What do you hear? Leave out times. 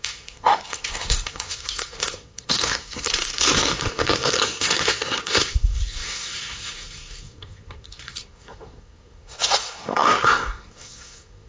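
Thin plastic cups and packets crinkling as glitter and confetti sprinkles are shaken out of them onto slime. The sound comes in a string of short bursts.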